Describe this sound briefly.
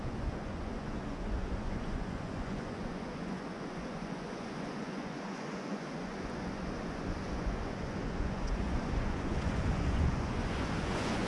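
Rushing whitewater of river rapids all around an inflatable raft, with wind buffeting the microphone.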